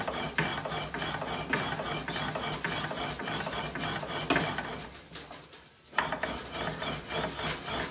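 Hand-operated bat-rolling machine pressing and turning a Victus NOX hybrid baseball bat between its rollers during a heat roll to break the bat in: a continuous rubbing, grinding sound with a regular tick a little under twice a second. It fades to a lull a little past halfway, then starts again abruptly.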